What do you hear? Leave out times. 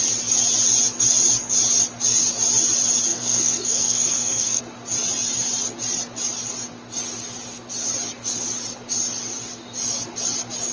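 Airbrush hissing in short bursts as the trigger is pressed and released, with many quick stops and starts.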